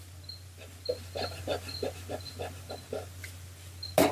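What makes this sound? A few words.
pencil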